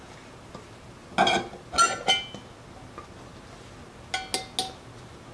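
Empty metal tomato cans clinking, each hit with a short metallic ring. The hits come in two quick groups of about three, a few seconds apart.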